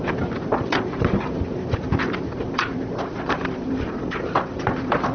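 Irregular clicks and knocks of hard plastic as the interior padding is pulled out of a Riddell Speedflex football helmet shell, over a faint steady hum.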